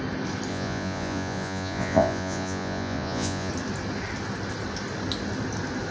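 Hot oil faintly sizzling and crackling as breaded chicken-and-potato doughnuts deep-fry in a wok, with one soft knock about one and a half seconds in.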